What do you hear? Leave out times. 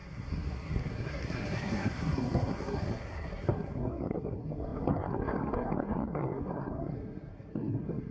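Phoenix Decathlon .46 radio-controlled model plane's engine and propeller droning in flight, the pitch gliding up and down as it passes overhead. Heavy wind buffeting on the microphone is mixed in.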